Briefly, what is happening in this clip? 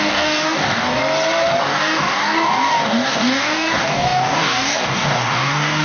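Mitsubishi Lancer Evolution X rally car's turbocharged four-cylinder engine under hard load through tight bends, the revs climbing and falling with each gear change and corner.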